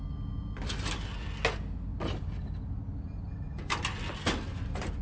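Several irregular sneaker footsteps scuffing and swishing on a concrete garage floor, over a steady low hum.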